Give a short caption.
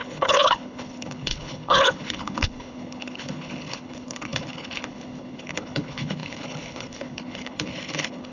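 Parts of a 3.5-inch floppy drive being handled while it is taken apart: scattered clicks and clinks of its thin sheet-metal cover and small parts.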